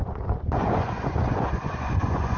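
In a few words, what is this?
air conditioner fan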